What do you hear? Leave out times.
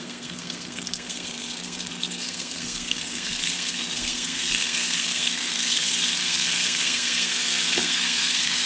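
Floured burbot pieces frying in hot oil in a cast iron skillet.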